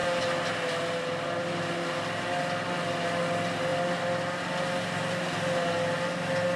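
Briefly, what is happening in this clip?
Farmall tractor engine running steadily under load, driving a pull-type forage harvester chopping standing corn. The engine and the chopper make one continuous drone with a steady pitch that hardly changes.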